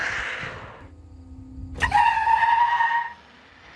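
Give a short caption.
GMC Hummer EV pickup driving past at speed.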